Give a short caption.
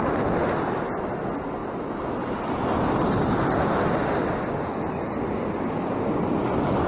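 Sea waves breaking and washing over shoreline rocks.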